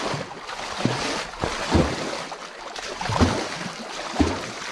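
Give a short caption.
Shallow muddy water splashed repeatedly by hand, in irregular strokes.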